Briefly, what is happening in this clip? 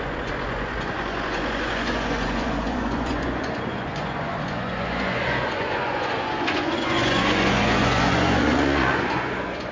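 Cars driving off over a level crossing as the barriers lift, their engines rising in pitch as they accelerate past.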